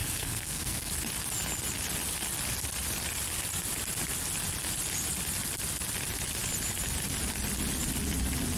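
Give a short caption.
Steady rain falling: an even hiss full of fine ticks from the drops.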